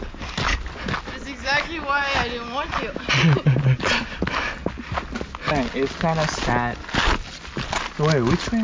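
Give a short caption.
Short snatches of a person's voice, with footsteps on a dirt trail.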